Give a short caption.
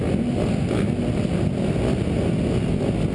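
A KTM MX2 motocross bike at race pace, heard from the rider's helmet.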